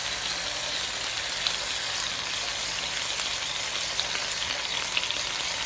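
Beef steak sizzling as it fries in a hot pan: a steady hiss dotted with small crackles.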